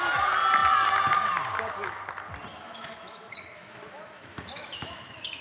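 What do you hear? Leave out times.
Live sound of an indoor basketball game in a large, echoing gym: players' shouts and calls, with the ball bouncing on the hardwood floor.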